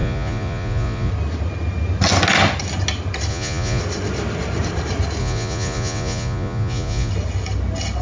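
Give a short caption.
Small hobby tools handled and worked on a plastic model car body.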